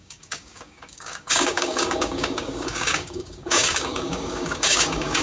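Clothes iron pressing fabric on a padded ironing board. Quiet at first, then from about a second and a half in a steady rustling and clicking, with two short, louder hisses near the end.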